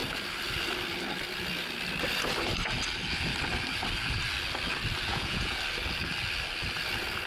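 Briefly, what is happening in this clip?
Mountain bike riding down a leaf-covered dirt trail: continuous rattling and clatter of the bike and tyres over the rough ground, with scattered sharper knocks and a low rumble.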